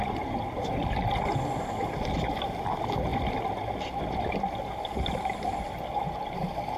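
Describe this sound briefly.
Scuba regulator bubbles gurgling and rumbling underwater, muffled by the camera's waterproof housing.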